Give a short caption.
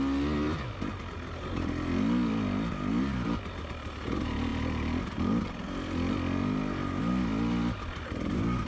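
Enduro motorcycle engine being ridden hard, revving up and dropping back over and over as the throttle opens and closes.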